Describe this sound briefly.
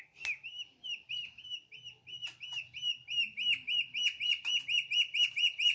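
A songbird calling in long phrases of rapid, repeated high notes, each phrase held at a nearly steady pitch.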